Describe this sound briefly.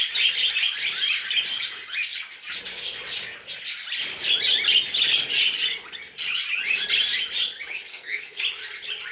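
A flock of budgerigars chattering and warbling without a break, a dense mix of quick chirps and clicks.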